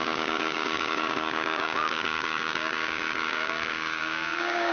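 Sport motorcycle engine held at high revs through a stationary burnout, the rear tyre spinning and smoking. The revs ease off and drop near the end.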